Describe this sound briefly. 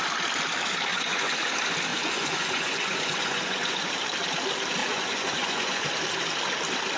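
A steady, even rushing noise like flowing water, with no clear events in it.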